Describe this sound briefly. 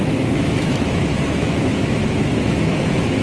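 Corn harvester running steadily as its header cuts and draws in standing dry corn stalks: a loud, continuous machine noise.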